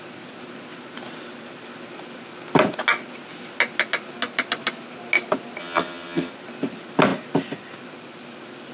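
A makeup brush knocking and clinking against a hard powder container: a run of sharp, irregular clinks, some with a short ring, starting about two and a half seconds in and stopping near the end.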